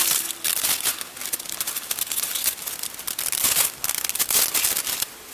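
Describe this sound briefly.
Scissors snipping through a sheet of paper in irregular cuts, with the paper rustling and crinkling as it is turned and handled.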